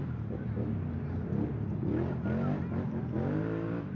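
A steady engine drone runs underneath, and in the middle a pitch that rises and falls rides on top, with voices calling out.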